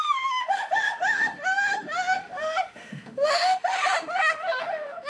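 A woman laughing in repeated high-pitched bursts.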